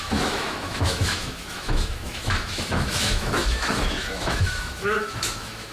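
Irregular knocks, taps and rustling from someone handling things at a desk, with a brief voice sound about five seconds in.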